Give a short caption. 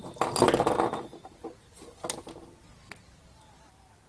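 Hand wire stripper at work on an insulated copper wire.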